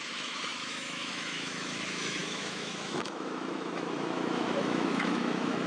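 Steady outdoor background hiss, with a sharp click about three seconds in and two fainter ticks later.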